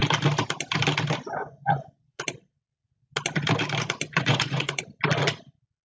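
Rapid typing on a computer keyboard in two bursts, separated by a pause of about two seconds that holds a couple of single clicks.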